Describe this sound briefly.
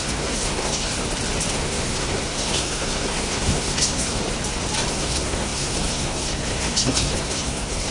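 Steady rainfall, with many sharp single drops ticking close by, a few of them much louder than the rest.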